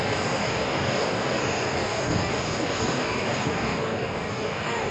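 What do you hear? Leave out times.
Steady engine and road noise of a truck driving, heard from inside its cab.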